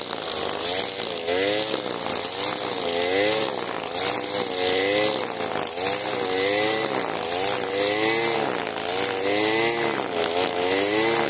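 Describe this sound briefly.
Alpina Star 55DP two-stroke petrol brushcutter cutting tall grass with its line head.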